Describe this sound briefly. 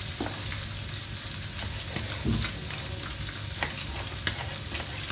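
A knife chopping vegetables on a wooden cutting board, irregular sharp taps.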